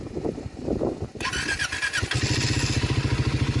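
Triumph Speed 400's single-cylinder engine being started cold with the electric starter: a brief starter whine, then the engine catches about two seconds in and settles into a fast, steady idle. It fires on the first press of the starter despite the sub-zero cold.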